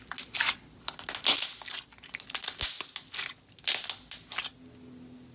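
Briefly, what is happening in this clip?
Hands squishing and pressing a thick, glossy shimmer slime, its trapped air popping in quick runs of small wet pops and squelches.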